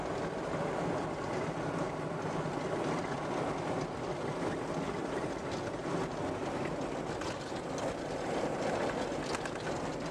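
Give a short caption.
Steady engine and tyre noise inside a vehicle's cabin driving a rough, corrugated dirt track, with the body and fittings rattling and ticking over the bumps.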